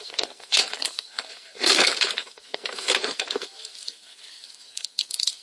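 Close handling noise: irregular sharp clicks and short rustling scuffs right at the microphone, with a quieter stretch about three and a half seconds in.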